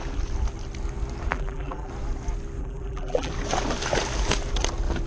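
A hooked black bass splashing and thrashing at the water's surface near the shore, over a steady low wind rumble on the microphone. The splashing gets busier in the second half.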